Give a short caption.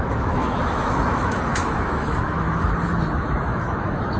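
Street traffic noise: a steady wash of road sound with a low engine hum that comes and goes.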